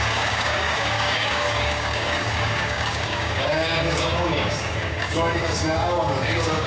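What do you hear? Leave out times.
Outdoor arena ambience: a steady low rumble under a crowd murmur.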